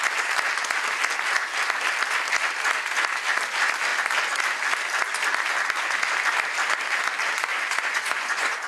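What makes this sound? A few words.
applause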